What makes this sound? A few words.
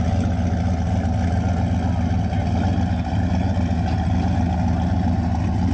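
car engine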